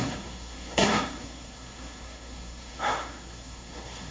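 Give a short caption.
Four short snaps and thuds from a martial-arts uniform and bare feet on foam mats as he strikes and steps through a form.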